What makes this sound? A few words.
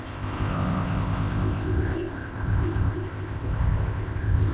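truck engine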